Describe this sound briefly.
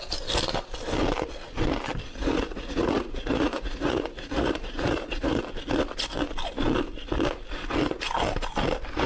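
Thin clear ice bitten and chewed close to a clip-on microphone.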